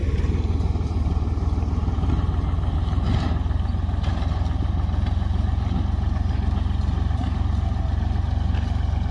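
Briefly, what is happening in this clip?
A tractor engine runs steadily as it pulls a plastic mulch-film laying machine.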